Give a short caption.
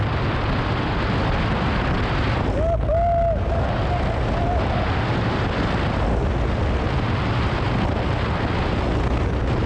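Loud, steady wind rush buffeting the microphone of a motorcycle riding at highway speed, around 80 to 100 km/h, with the bike's engine running underneath.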